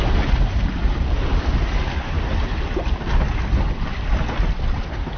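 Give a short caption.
Wind buffeting the microphone over the steady wash of sea water around a fishing boat, with a couple of louder gusts or splashes.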